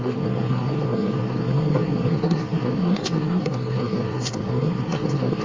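Steady hum of a room air conditioner, with a few short taps of a tarot deck being cut and set down on a wooden desk.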